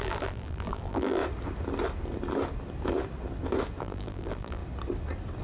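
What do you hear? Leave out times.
A person chewing a toasted frozen panini: a run of soft, irregular crunches of the crisp bread.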